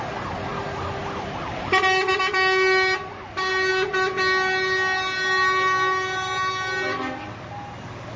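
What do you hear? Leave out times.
Lorries passing in a convoy, sounding their air horns in long blasts.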